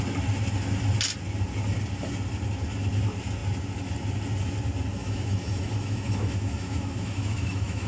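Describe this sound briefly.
Steady low mechanical hum, like a fan or motor running.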